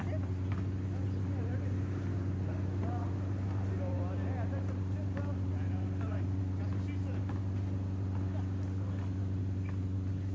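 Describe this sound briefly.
Distant voices and calls of players in a pickup basketball game, with a few faint knocks, over a steady low hum.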